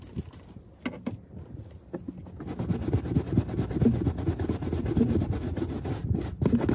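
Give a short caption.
Scratchy scrubbing on car interior fabric, in three bouts with short pauses between, and a few sharp clicks.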